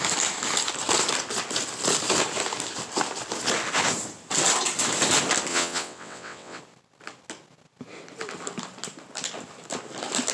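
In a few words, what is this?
bag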